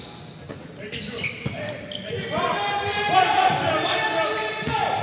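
Basketball being dribbled on a hardwood court, echoing in a large, mostly empty gym. From about halfway through, players' voices call out over it.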